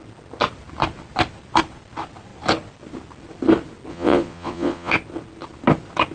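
Close-up mouth sounds of chewing: a series of short, faint, wet clicks, irregular, about two a second.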